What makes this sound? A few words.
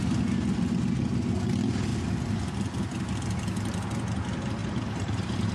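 motorcycle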